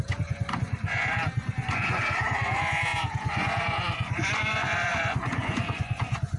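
Several Sardi ewes bleating, one call after another and sometimes overlapping, over a fast, steady low throb.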